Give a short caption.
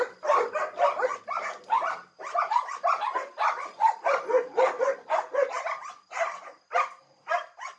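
Several dogs barking rapidly and continuously, their barks overlapping.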